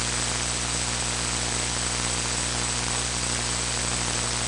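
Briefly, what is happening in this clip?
Steady electrical hiss with a low mains hum and a thin high whine.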